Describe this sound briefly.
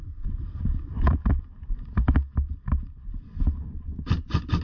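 Airsoft guns firing in short bursts of sharp clicks.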